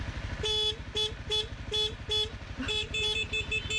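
A horn beeping in short toots: five evenly spaced beeps, then a quicker run of beeps from about three seconds in. Underneath, a Honda CRF250L's single-cylinder engine is running.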